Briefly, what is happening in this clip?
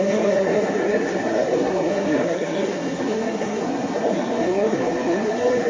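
Osaka Metro Sakaisuji Line subway train standing at the platform, its equipment giving a steady hum of several low, even tones with a faint high whine over it.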